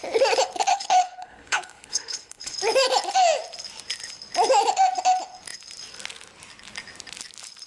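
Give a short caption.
A baby laughing in repeated bouts of short, pitched bursts.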